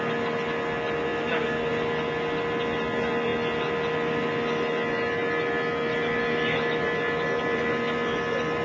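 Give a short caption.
Jet airliner's engines and cabin air heard from inside the cabin during the climb after takeoff: a steady drone carrying several steady hum tones.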